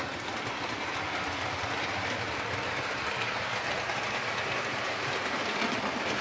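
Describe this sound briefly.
OO gauge model locomotive (a Mallard body on a Flying Scotsman chassis and motor) running along the track with its coaches.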